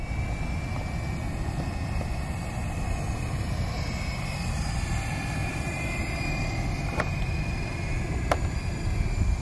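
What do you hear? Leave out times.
Radio-controlled coaxial helicopter's small electric motors whining in flight, the pitch wavering up and down as the throttle changes, over a steady low rumble.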